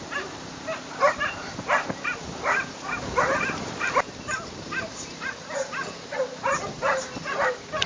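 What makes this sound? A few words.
dog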